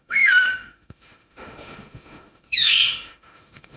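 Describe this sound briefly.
African grey parrots calling.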